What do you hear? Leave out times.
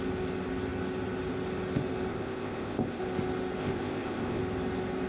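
Fingers scratching a cat's fur under its chin and along its cheek, a faint rubbing and scratching over a steady electrical hum.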